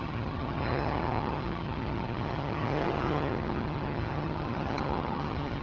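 A steady low engine rumble, with a short sharp click about four and a half seconds in.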